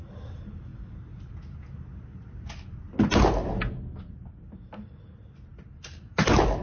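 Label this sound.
pistol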